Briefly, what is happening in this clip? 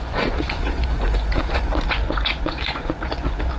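Close-miked chewing and biting of braised pork belly and rice, a run of irregular wet smacks and clicks, with chopsticks knocking against the rice bowl, over a steady low hum.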